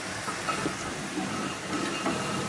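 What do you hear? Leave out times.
Stir-fried genjer greens sizzling and steaming in a wok after a splash of water, with a steady hiss. A metal spatula scrapes and knocks against the pan a few times.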